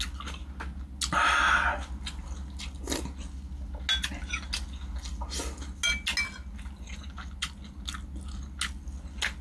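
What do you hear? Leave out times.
Eating kimchi stew with a metal spoon: scattered short clinks of the spoon against porcelain bowls, some ringing briefly, between chewing and a few slurps.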